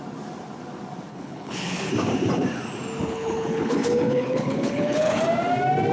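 Kintetsu Series 21 train's Mitsubishi IGBT VVVF inverter and traction motors as the train pulls away from a stop: after a burst of noise and knocks about one and a half seconds in, a whine begins about a second later and climbs steadily in pitch as the train gains speed.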